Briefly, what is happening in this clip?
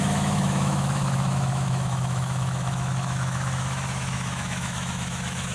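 383 stroker small-block Chevy V8 in a lifted mud truck, revving hard again and again, its note climbing and dropping with each blip of the throttle.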